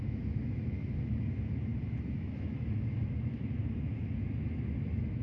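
Steady rumble and rush of a Tokaido Shinkansen bullet train running at speed, heard from inside the passenger cabin, with a faint steady high whine over it.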